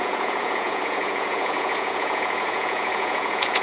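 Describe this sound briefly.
A car's engine and tyres heard from inside the cabin while driving on a snow-covered road.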